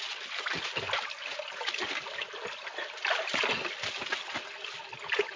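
Shallow rocky stream trickling, with a run of short splashes as hands and a woven bamboo shrimp trap are worked into the water; the loudest splash comes about three and a half seconds in.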